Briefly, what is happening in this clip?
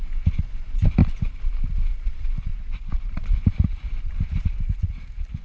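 Full-suspension mountain bike (2017 Yeti SB5) ridden over a rough dirt trail.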